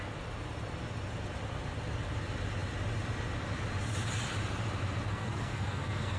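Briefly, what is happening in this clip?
Freight train: rail cars rolling past.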